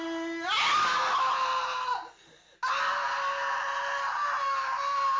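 A young woman screaming at full voice: a lower cry that jumps up into a long high scream, a short break, then a second long held scream that cuts off sharply. It is a cathartic emotional release during rebirthing breathwork.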